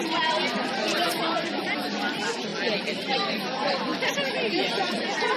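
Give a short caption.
Many people chattering at once, with no single voice standing out, and a few sharp knocks among the talk.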